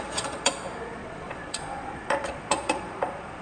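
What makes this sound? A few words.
screwdriver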